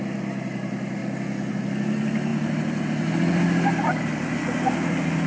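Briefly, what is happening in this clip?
Jeep Cherokee XJ engine pulling at low revs as the truck crawls up a steep slickrock face, growing steadily louder.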